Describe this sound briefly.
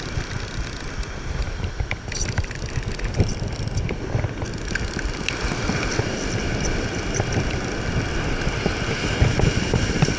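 Wind buffeting the microphone as a steady low rumble.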